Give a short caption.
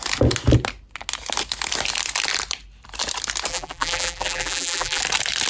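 Soap bar wrappers torn open and crinkled by hand in several long rustling bursts, with a few sharp knocks of bars of soap being handled in between.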